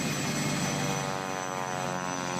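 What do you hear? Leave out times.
Aircraft turbine engines running with a steady high whine.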